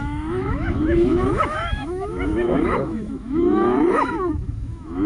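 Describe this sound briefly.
A pack of spotted hyenas calling over one another as they mob a lion.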